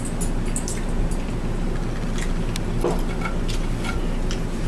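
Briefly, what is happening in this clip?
Eating sounds at a table: scattered small clicks and crunches of chewing crackers and handling plates.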